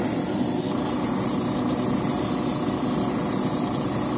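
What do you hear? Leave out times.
Airbrush hissing as it sprays clear coat onto a model car body.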